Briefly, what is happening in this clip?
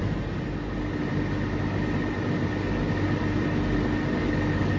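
Steam hissing steadily from a leak among the pipework and pumps of a coal-fired power station, over plant machinery running with a constant two-tone hum. It is the steam leak that forced the generating unit to shut down.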